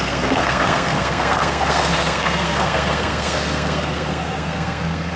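Farm tractor's diesel engine running steadily under load as it pulls a loaded earth-moving dump trailer away.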